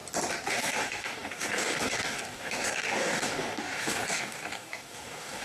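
Kraft paper wrapping crinkling and rustling in repeated short bursts as a plant is unwrapped.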